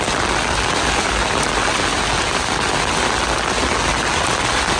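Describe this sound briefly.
Steady rain falling on paved paths, grass and foliage, an even hiss of drops.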